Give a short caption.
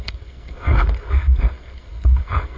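Snowboard gear being handled while buckling into the bindings: scattered knocks, clicks and rustles.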